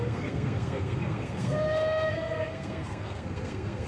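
Steam whistle of the departing Merchant Navy class locomotive 35028 Clan Line, one long note of just under a second about two seconds in, sagging slightly in pitch as it closes. Under it runs the low rumble of the train pulling away.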